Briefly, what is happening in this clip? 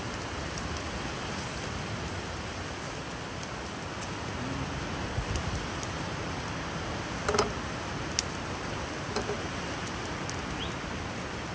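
Steady outdoor background noise, even and hiss-like, with a few sharp clicks and taps scattered through.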